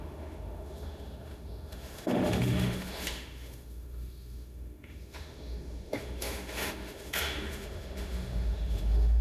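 Handling noises from the bench: a knock about one and a half seconds in, then several small clicks and taps as hands fit rubber bands onto a homemade wooden slingshot rifle, with a low rumble near the end.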